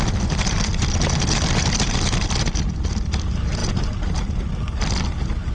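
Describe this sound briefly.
Wind rushing over the camera microphone of a moving bicycle, with a steady low rumble of tyres rolling on a sandy dirt track and frequent small clicks and rattles from bumps.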